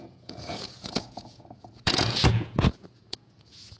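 Handling noise from the recording phone as it is moved about: sharp knocks and rubbing crackle, with a loud, harsh burst lasting almost a second about two seconds in.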